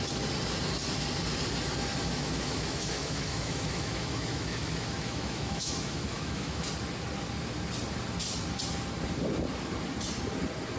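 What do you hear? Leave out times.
Passenger train running.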